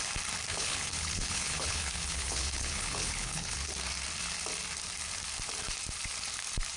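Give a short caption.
Yard-long beans sizzling in hot oil as they are stir-fried.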